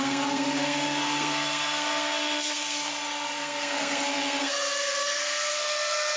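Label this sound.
jointer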